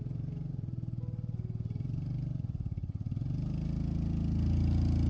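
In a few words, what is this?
vehicle engine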